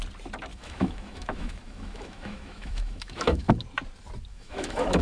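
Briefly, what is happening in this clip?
Irregular knocks, bumps and scuffs against a loaded canoe's hull and gunwales as a person climbs in over the packs and settles into the bow seat.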